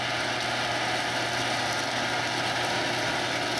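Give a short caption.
Case IH Quadtrac 580 tracked tractor working a field, its diesel engine running steadily under load together with the rushing, clattering noise of the disc harrow it pulls through the stubble.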